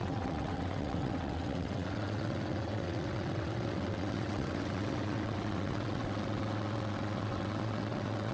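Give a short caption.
Harley-Davidson flathead V-twin motorcycle engine running steadily under way, its pitch shifting slightly a few times.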